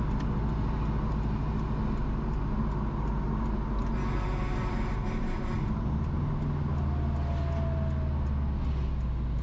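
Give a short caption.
Steady low rumble of a car's engine and tyres heard from inside the cabin while driving along a highway.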